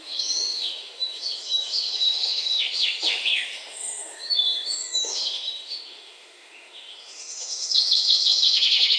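Birds chirping and calling, with quick falling whistles, a short lull, then a run of rapid trilled notes near the end.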